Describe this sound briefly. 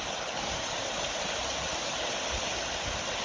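Steady rushing of a flowing stream, its tone shifting abruptly a few times.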